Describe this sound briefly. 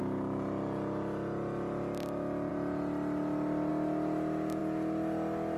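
Dodge Challenger SRT's Hemi V8 making a full-throttle pull on a chassis dyno.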